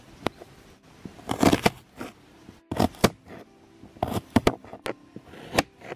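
Kitchen knife slicing through soft food and striking a plastic cutting board: about ten sharp knocks, some with a short rasp of the blade cutting through.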